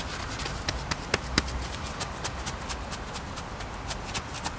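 Gloved hands and a trowel working sand-and-cement mortar around a sandstone edging stone: faint scraping with a scatter of small gritty clicks and taps, three louder knocks between one and two seconds in.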